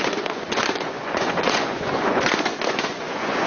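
Aerial fireworks shells bursting in rapid succession: a dense, continuous barrage of bangs and crackle with no pauses between reports.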